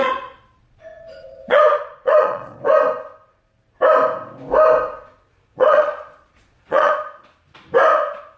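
A dog barking repeatedly, nine short loud barks. About a second in, a faint two-note doorbell chime sounds, high then lower.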